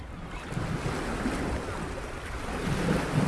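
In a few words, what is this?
ocean waves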